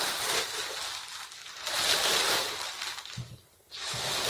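Thin plastic bag crinkling and rustling as it is pulled off a small metal box, in three spells with short pauses between.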